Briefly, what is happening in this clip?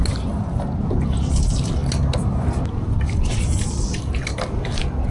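Wind buffeting the microphone as a steady low rumble, with scattered small clicks and knocks from handling a spinning rod and reel while a lure is retrieved.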